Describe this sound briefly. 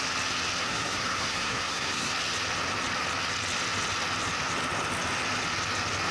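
Motorcycle engine held at steady high revs while cruising at speed, under heavy wind rush on a bike-mounted camera.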